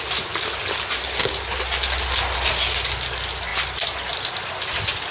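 A single sharp shot from a VSR-10 spring-powered airsoft sniper rifle a little under one and a half seconds in, followed by a fainter click about two and a half seconds later. A low rumble runs for a few seconds after the shot.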